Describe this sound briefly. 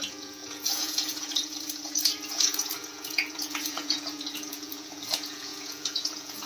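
Paneer cubes shallow-frying in hot peanut oil in a thin sheet-metal wok on a high gas flame: a steady sizzle with scattered crackles and pops.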